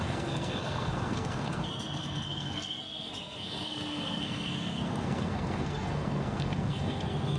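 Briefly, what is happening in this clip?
Street traffic noise with a steady low engine hum.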